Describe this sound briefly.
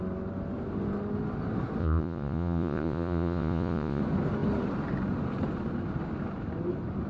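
2019 VW Golf R's turbocharged 2.0-litre four-cylinder engine pulling hard, its pitch rising again and again as it revs up through the gears.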